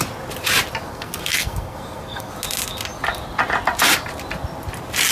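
A few short scuffs and scrapes: footsteps on paving stones and the wooden bench frame being handled during assembly.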